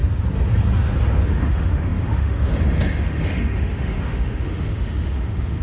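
Norfolk Southern freight train rolling past with a steady low rumble of railcars, and a brief sharp high sound about two and a half seconds in.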